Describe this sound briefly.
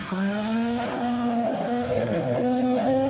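Race car engines revving hard and dropping again and again.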